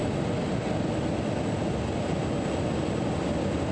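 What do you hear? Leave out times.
Pilatus Porter's turboprop engine and propeller heard inside the cockpit on approach to land.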